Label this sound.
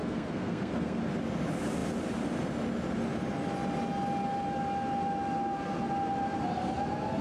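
subway train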